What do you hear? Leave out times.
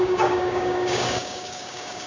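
A 220-volt arc welder on steel.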